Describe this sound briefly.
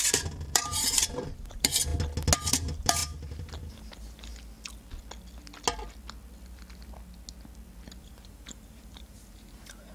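Metal fork scraping and clinking on a metal serving tray as canned sweet corn kernels are scooped up, with close-miked chewing of the corn. The clatter comes in bursts.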